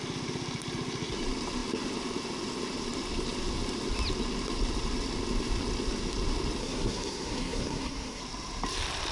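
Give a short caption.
Wood fire crackling under a covered pot on a clay stove.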